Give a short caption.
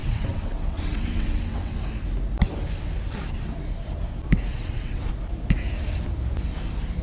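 Stylus drawing brush strokes on an iPad's glass screen.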